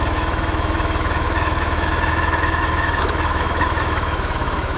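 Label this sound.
motorcycle engine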